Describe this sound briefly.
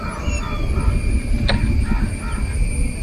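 Wooden canoe paddle dipping and pulling through water.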